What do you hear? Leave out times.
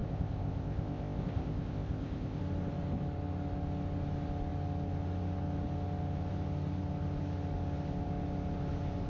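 Motorboat engine running steadily at speed while towing inner tubes, with the rush of the churning wake behind the stern.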